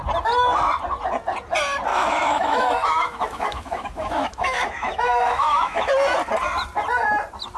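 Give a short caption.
A mother hen clucking over her downy young chicks, with the chicks peeping, in many short calls one after another.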